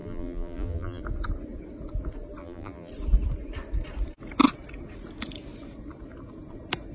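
Baby macaque biting and chewing a chocolate bar: a run of small irregular crunching clicks, with one sharper click about four and a half seconds in.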